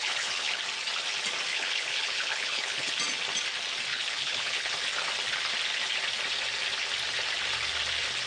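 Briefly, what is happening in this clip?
A few scattered clinks and knocks of kitchen utensils.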